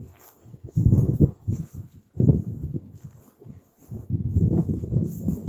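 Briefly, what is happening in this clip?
Irregular low rumbling bursts and thumps of wind and handling noise on a handheld camera's microphone while walking.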